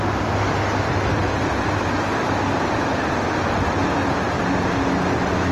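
Steady rushing of a fast, shallow river running over rocks and riffles, with a faint low hum underneath.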